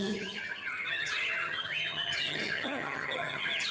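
Several caged white-rumped shamas (murai batu) singing at once: a dense, overlapping run of quick whistles, chirps and trills.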